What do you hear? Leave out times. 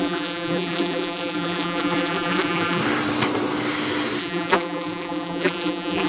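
Electrolux vacuum cleaner running steadily, a hose and long crevice tool sucking dust out of a cloth vacuum bag. A steady motor hum sits under the rush of air, which changes a few times as the nozzle is worked about inside the bag.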